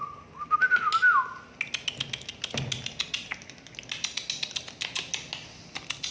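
A wavering whistle lasting about two seconds, then a long run of rapid, sharp, high-pitched clicking chatter from a peach-faced lovebird on top of its cage.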